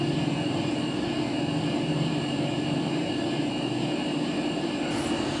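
Steady low hum of background room noise with faint steady high tones, and no other event.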